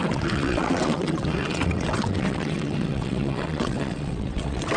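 Wind rushing on the microphone over small waves lapping at the dam's rocky edge. A few short knocks from handling the rod.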